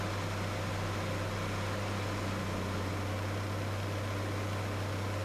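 Cirrus SR22's six-cylinder piston engine and propeller running at a steady drone inside the cockpit, with a strong low hum, during the landing approach.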